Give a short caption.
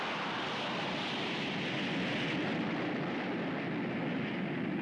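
Several Hawker Sea Hawk jet fighters' Rolls-Royce Nene turbojets running at high power as the formation moves off.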